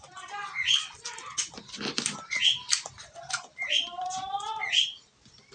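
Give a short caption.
Eating sounds: chewing and sharp mouth and finger clicks from food eaten by hand.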